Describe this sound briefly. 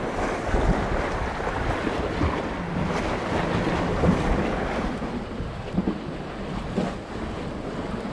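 Sea waves washing and breaking against the concrete blocks of a breakwater, with wind buffeting the microphone.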